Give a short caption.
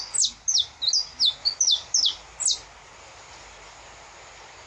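Saffron finch (canário-da-terra) singing.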